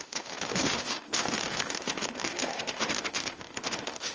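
A sheet of paper rustling and crackling as it is handled and waved right against the microphone, with a loud crinkle about a second in.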